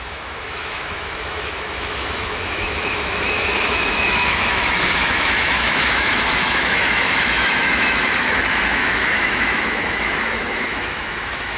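Six-car NS VIRM double-deck electric multiple unit passing: a rush of wheels on rail with a thin whine mixed in, swelling as it approaches, loudest about five and a half to seven and a half seconds in, then fading as it moves away.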